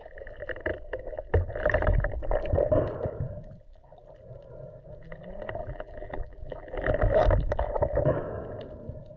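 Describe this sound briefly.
Underwater noise on a mask-mounted camera during a freedive descent.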